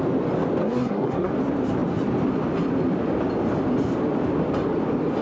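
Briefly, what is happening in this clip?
White Pass & Yukon Route train running on its narrow-gauge track: a steady rumble of wheels on rails.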